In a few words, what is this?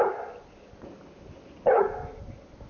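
dog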